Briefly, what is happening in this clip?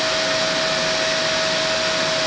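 Cooling fan on a Peltier cooler's heatsink running steadily.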